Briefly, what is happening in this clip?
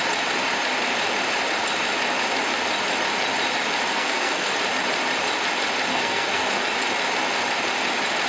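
A continuous-motion form-fill-seal packaging machine for microwave popcorn bags running at speed: a steady, dense mechanical whir with no distinct beat.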